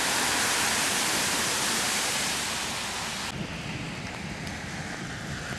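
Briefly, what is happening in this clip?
Heavy rain pouring onto a flooded street while vehicles drive through the standing water, tyres hissing and splashing.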